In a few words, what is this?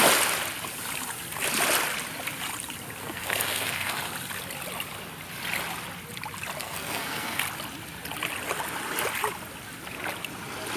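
waves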